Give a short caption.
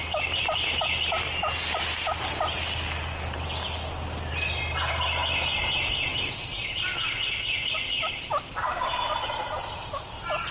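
Wild turkey gobbler gobbling again and again.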